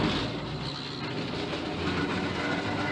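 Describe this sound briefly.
Tram running along street track: a continuous rumble with clattering from the wheels on the rails.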